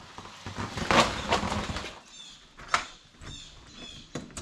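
An 8-inch flexible corrugated plastic duct hose being pulled and handled across a concrete floor, rustling and crinkling in irregular bursts, with a few sharp clicks.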